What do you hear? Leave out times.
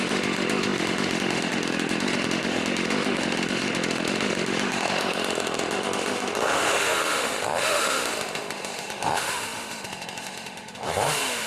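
Husqvarna 450 chainsaw's 50 cc X-Torq two-stroke engine running.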